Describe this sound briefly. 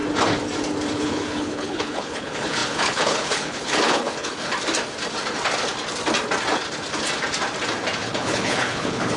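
Stone-crushing plant machinery running: a steady mechanical rumble with constant clattering and knocking of rocks through the crusher, chute and conveyor.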